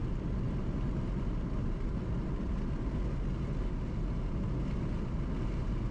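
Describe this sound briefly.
Car driving at highway speed, heard from inside the cabin: a steady, low rumble of road and engine noise.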